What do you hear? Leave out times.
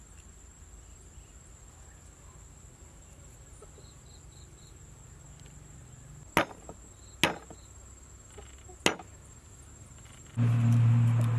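Three sharp knife chops on a wooden chopping block as fresh turmeric root is cut up, over a steady high insect whine.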